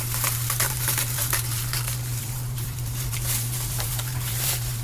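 Bubble wrap being handled and folded around a panel, rustling and crinkling in a dense run of small irregular crackles, over a steady low hum.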